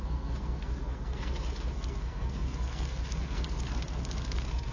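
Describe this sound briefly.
Fishing boat's engine running steadily, a constant low drone.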